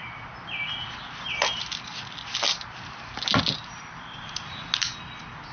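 Sharp clicks and snaps from handling a wood-grain folding pocket knife and its belt sheath, four of them about a second apart, with the blade open by the end.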